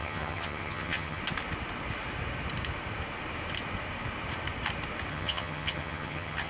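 Irregular small clicks and ticks of a long-necked Phillips screwdriver turning the screws that hold a hard drive in an optical-bay drive caddy, over a steady background hum.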